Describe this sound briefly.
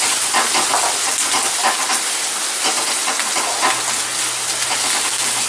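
Chopped onion, garlic and green chillies sizzling in hot oil in a kadhai, stirred with a spatula that scrapes and taps against the pan at irregular moments over a steady hiss. The onion is being fried until it turns reddish.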